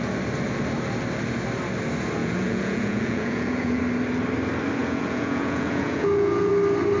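Speedboat engine running at speed, with the rush of wind and water against the hull. About six seconds in, the sound steps up louder and a steady higher engine tone comes in.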